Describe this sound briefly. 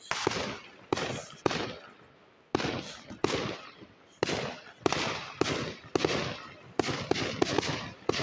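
Aerial fireworks going off. A big burst opens.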